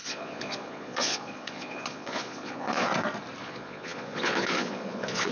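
A metal ladle scraping and knocking in an aluminium taho bucket, with a few separate metal-on-metal clanks, including the clatter of the bucket's lid being handled.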